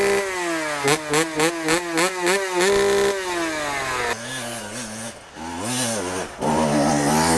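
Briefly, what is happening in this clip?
Dirt bike engines. One is revved hard at a standstill and held at a steady high pitch.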